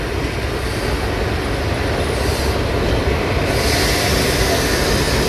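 Diesel-hydraulic shunting locomotive (LDH, no. 82-0562-7) running its engine as it creeps up alongside a parked locomotive, getting steadily louder as it nears. A higher hiss joins about three and a half seconds in.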